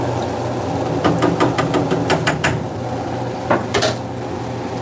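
Metal fork clicking and scraping against a skillet of frying ground beef, green peppers and onions: a run of about eight quick taps, then three louder knocks about a second later, over the steady low sizzle of the frying meat.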